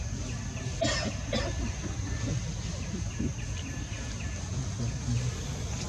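Two short, sharp cough-like sounds about half a second in, half a second apart, the first the louder. Under them runs a steady high insect drone.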